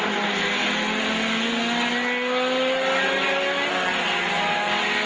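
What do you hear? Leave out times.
A pack of Clase 2 touring race cars, mostly VW Gols, running hard together.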